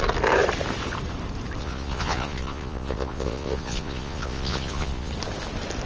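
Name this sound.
water splashing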